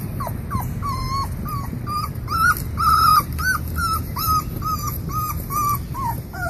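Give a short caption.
Boxer puppies play-wrestling, giving quick strings of short, high-pitched yips and whines.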